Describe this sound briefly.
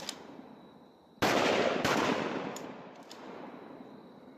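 Four 5.56 mm shots from an AR-15 rifle.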